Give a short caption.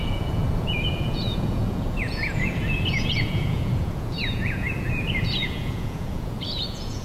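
Songbirds singing repeated short chirping phrases and quick trills, over a low outdoor rumble that swells and fades.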